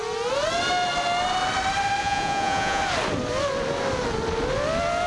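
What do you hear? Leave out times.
Four FPVModel 2204 brushless motors spinning Dragonfly 4045 bullnose props on a ZMR180 mini quadcopter, heard from the GoPro mounted on the quad. They make a loud, high whine whose pitch rises and falls with the throttle, dipping briefly a few times as the quad rolls and banks.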